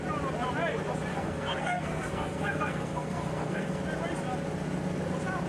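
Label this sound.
motorcycle engine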